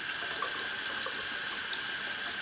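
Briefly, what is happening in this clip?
Kitchen faucet running steadily, its stream splashing over hands into a stainless steel sink, with a few faint small ticks.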